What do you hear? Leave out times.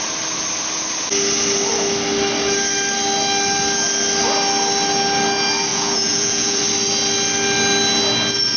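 GDZ-125-6 high-speed CNC router spindle milling a metal plate while the coolant mist nozzle sprays with a strong hiss.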